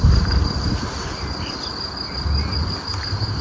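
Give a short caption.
Insects chirping in a high, even, pulsing trill that runs almost throughout.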